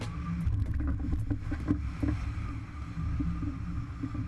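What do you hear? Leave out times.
A sailing yacht driving hard through waves: wind buffeting the microphone and water rushing along the hull make a loud, rumbling roar. A faint steady high tone runs underneath, with scattered small knocks and clicks from the deck gear.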